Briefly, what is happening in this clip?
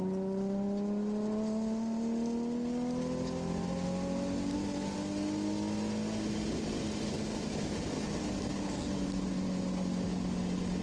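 Nissan 350Z's 3.5-litre V6 heard from inside the cabin under hard acceleration.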